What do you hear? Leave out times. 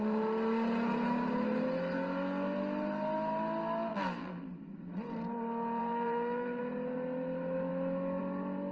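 Racing car engine accelerating hard.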